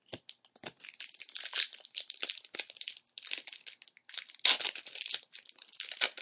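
Plastic wrapper of a baseball card pack being torn open and crinkled: a dense crackling with many small snaps, loudest about four and a half seconds in.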